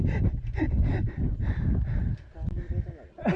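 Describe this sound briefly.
Mountain bike descending a rough dirt trail: tyre rumble and wind buffeting the camera microphone, broken by many sharp rattles and clicks from the bike over bumps.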